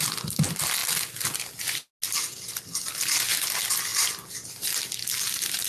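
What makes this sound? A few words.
plastic packaging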